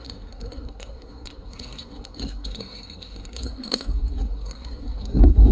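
Keys and a metal chain lock clinking and jangling in small irregular taps as they are handled, getting louder toward the end, with a heavy low rumble from knocks against the mounted camera about five seconds in.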